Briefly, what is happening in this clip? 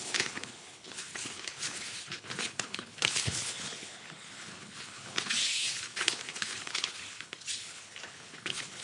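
Plastic sheet crinkling and rustling in irregular bursts as it is lifted and folded over powdered Bengal-fire composition, to work the glue-like binder into the powder without it sticking to the gloves.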